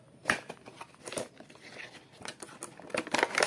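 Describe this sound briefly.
Action-figure packaging being opened by hand.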